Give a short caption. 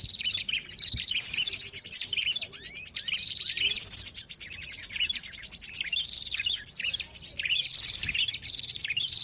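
Bird-luring recording of many small songbirds chirping and twittering over one another, high-pitched and continuous.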